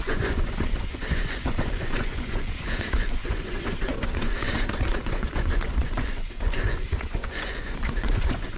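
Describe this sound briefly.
Mountain bike rattling down a rocky, rooty trail: a continuous, irregular clatter of knocks and thumps as the tyres, suspension and chain take the rocks and roots.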